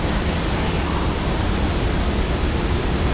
St Mary's Parade, Lancaster, UK - Lancaster Priory
Meditation at Lancaster Priory. Recorded on a Tascam DR-40 with the on-board coincident pair of microphones. The gain is cranked right up, the Priory being very quiet with just movements of a member of the clergy preparing for the next service, the 9 o'clock bells and a visiting family towards the end of the recording.